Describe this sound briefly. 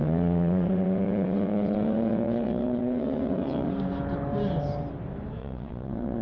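Car engine running an autocross cone course, revving up and dropping back again and again as it accelerates between cones and lifts or shifts for the turns.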